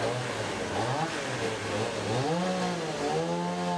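A small petrol engine revving up and down repeatedly, rising twice in the second half to a held higher rev.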